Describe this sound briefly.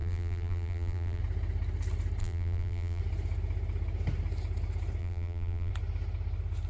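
Farm tractor's diesel engine idling steadily, a low pulsing rumble, with a few faint clicks.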